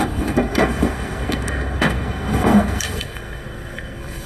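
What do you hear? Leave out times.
Small metal parts and hand tools clinking and tapping during disassembly, as scattered sharp clicks.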